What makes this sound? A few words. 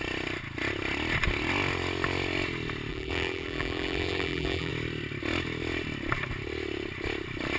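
dirt bike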